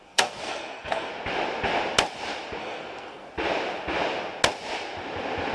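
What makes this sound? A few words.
gunshot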